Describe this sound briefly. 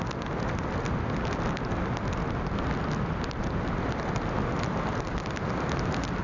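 Storm wind buffeting the microphone over the rumble of heavy surf: a loud, steady rush with scattered crackles.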